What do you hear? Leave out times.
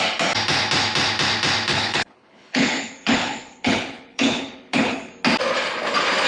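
Hammer striking the metal differential case to break the RTV sealant holding it to the axle housing: a quick run of sharp metallic blows.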